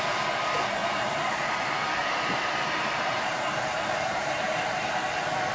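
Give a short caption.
Handheld hair dryer switched on and running steadily: a constant rush of air with a faint steady whine on top, drying a layer of chalk paste on a metal sign.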